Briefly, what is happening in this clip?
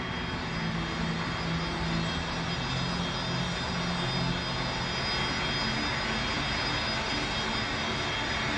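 A marching band show's loud, sustained wash of sound in a large indoor stadium.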